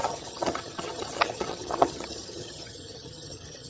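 Meat bones being handled and rinsed by hand in a kitchen sink: a quick run of short knocks and splashes in the first two seconds, over a faint steady hiss.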